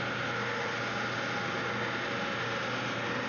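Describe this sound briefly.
FPEC vacuum paddle blender running on a test run: its electric drive motors and gear reducers give a steady machine hum with a high whine.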